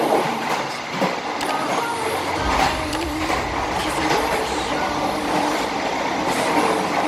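Passenger train running on the rails, heard from its rear cab: a steady rolling noise with scattered clicks from the wheels on the track. A low rumble comes in about two and a half seconds in.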